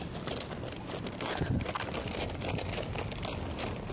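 Rustling and handling noise close to the microphone as a tote bag is rummaged for keys while walking, with a dull thump about one and a half seconds in.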